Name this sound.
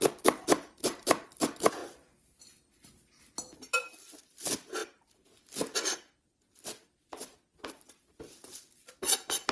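blender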